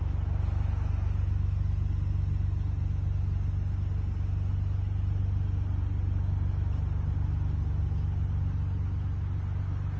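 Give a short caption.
Nissan Skyline R32 GT-R's RB26DETT twin-turbo straight-six idling steadily through an HKS cutback exhaust, a low even hum.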